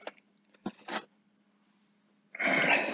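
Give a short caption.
A few soft clicks.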